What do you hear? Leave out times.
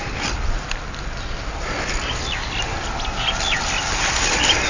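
Steady high-pitched trill of insects in the orange trees.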